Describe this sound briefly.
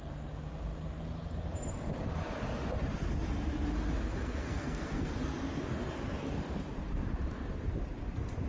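Street traffic.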